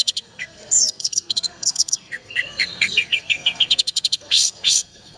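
Long-tailed shrike (cendet) singing in a cage: fast runs of sharp, repeated chips and trills with quick downslurred whistles, broken about four and a half seconds in by two harsh rasping notes.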